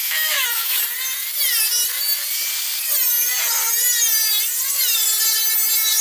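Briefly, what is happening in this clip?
Angle grinder cutting through a steel car door.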